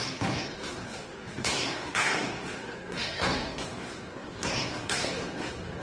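Straight punches being parried by hand in a partner drill: about eight sharp slaps and thuds of hands meeting hands and forearms, irregularly spaced.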